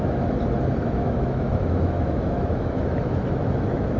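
Container ship Westwood Columbia passing under power, its engines giving a steady low drone with a few faint held tones in it.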